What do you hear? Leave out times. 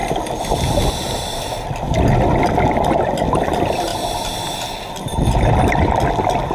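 Scuba diver's regulator breathing heard underwater.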